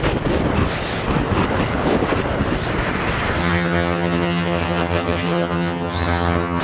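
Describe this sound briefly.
Heavy wind buffeting the microphone of a skier's camera at speed, mixed with the skis scraping over packed snow.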